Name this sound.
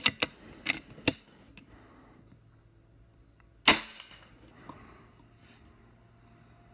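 rifle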